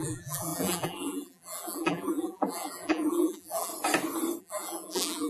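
Wooden spatula stirring and scraping hot milk around a stainless steel saucepan, faint and rhythmic at about two strokes a second. The milk is kept moving as milk powder dissolves in it, so no lumps form.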